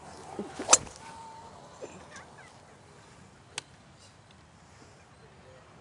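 Callaway Epic Flash 3-wood striking a golf ball off a range mat: one sharp, loud crack of impact a little over half a second in, followed by a fainter click about three and a half seconds in.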